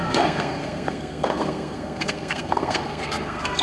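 Tennis ball struck by rackets: a serve about a third of a second in, then sharp rally hits roughly every second and a quarter, the loudest about one and a half seconds in.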